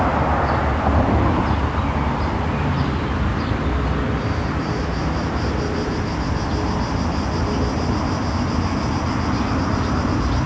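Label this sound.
insect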